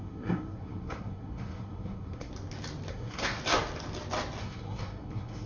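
A foil trading-card pack being torn open and its wrapper crinkled, a burst of crackling tears loudest about three seconds in, after a few light clicks of cards being handled.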